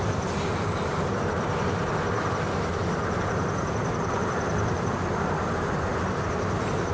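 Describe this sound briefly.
A cricket trilling continuously on one high pitch, breaking off briefly a couple of times, over a steady low hum.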